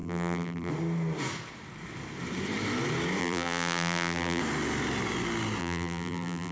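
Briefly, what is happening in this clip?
Formula 3000 race car's V8 engine, fitted with a new exhaust system, revving in quick blips.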